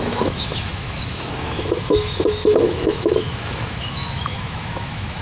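A quick run of about seven light knocks and clicks about one and a half seconds in, from handling duck eggs at a nest. Behind them runs a steady high insect drone with scattered short bird chirps.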